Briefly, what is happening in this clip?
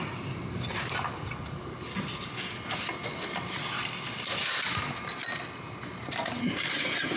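Scattered light clicks, clinks and scrapes of hands and a tensioner tool working a ribbed accessory drive belt onto its pulleys.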